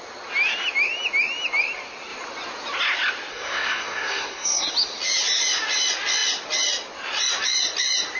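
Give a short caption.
Several birds calling and chirping, overlapping short whistles, slurred notes and chirps.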